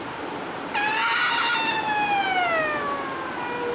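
A toddler's long, high-pitched vocal call, starting about a second in and sliding slowly down in pitch over about three seconds.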